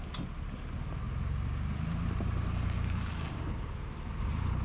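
Ford Bronco Badlands engine running at low crawling speed as the SUV climbs over rocks, pulling harder in the middle and again near the end, with wind on the microphone.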